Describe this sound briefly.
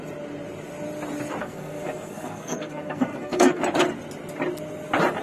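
Diesel engine of heavy earth-moving machinery running steadily with an even hum.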